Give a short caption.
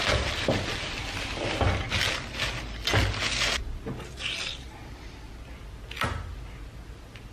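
Clear plastic wrap crinkling and rustling with sharp crackles as it is pulled off a painted part.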